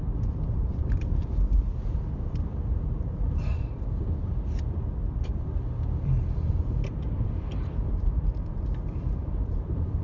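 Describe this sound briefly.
Road noise inside a moving car: a steady low rumble of engine and tyres on damp pavement, with scattered light clicks and taps.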